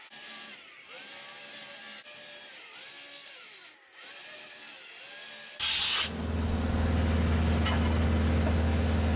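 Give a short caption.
Finishing tools working a wood carving in turn.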